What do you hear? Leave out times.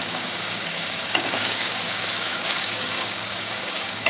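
Chicken pieces in a thick, reduced sesame-oil and tahini gravy sizzling steadily in a frying pan. A spatula stirs through it.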